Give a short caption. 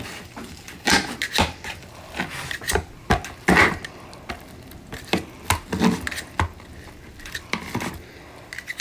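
Plastic bear-claw meat shredders tearing apart cooked chicken breasts and knocking against a plastic cutting board.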